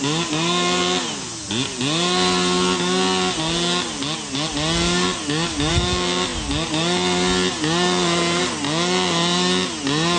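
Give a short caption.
Two-stroke brush cutter with a nylon-cord head running at high revs.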